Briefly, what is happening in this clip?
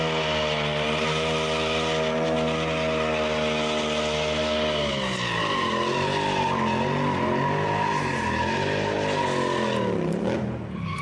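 Motorcycle engine revved up hard and held at high revs while the rear tyre screeches in a smoking burnout.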